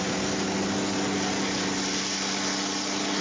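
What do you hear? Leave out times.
A John Deere 7500 self-propelled forage harvester and the tractors hauling its silage trailers, running steadily while chopping maize. A diesel drone whose note shifts a few times.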